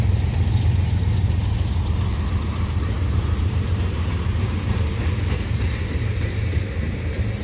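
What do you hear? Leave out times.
Manifest freight train rolling past at close range.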